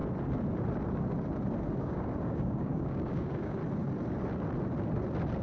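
Steady, loud wind rushing over the microphone of a moving vehicle, with the rumble of tyres on the road underneath.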